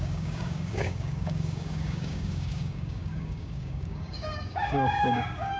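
A rooster crows near the end, one long call that rises, holds, breaks and holds again, over a steady low hum.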